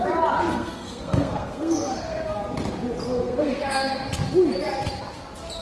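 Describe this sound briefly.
Basketball game on a hard court: a ball bouncing a few times on the floor and players shouting short calls to each other, echoing under a high metal roof.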